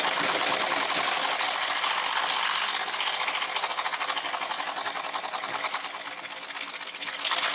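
Old black manually driven sewing machine stitching a seam in bag fabric: a rapid, steady mechanical clatter of needle and mechanism running at a constant pace, dipping slightly in loudness in the middle.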